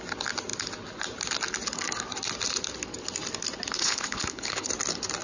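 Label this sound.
card wrapper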